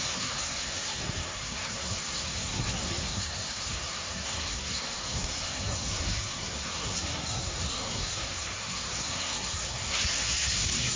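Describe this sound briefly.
2-8-2 steam locomotive 4501 moving slowly, hissing steam over an uneven low rumble.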